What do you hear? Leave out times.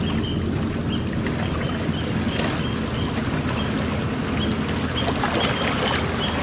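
Sea water lapping and washing around rocks in shallow water.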